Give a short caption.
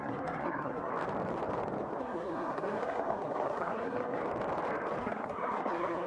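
Eurofighter Typhoon fighter jet's engines in flight: a loud, steady rush of jet noise that does not rise or fall.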